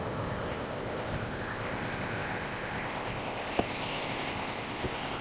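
Steady rushing of a swollen, fast-flowing river, with a single sharp click a little before four seconds in.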